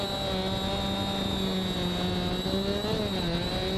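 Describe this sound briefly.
Stihl MS261 C-M two-stroke chainsaw at high revs cutting wood, its pitch wavering as it works.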